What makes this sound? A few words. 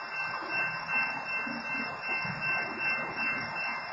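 crossing bell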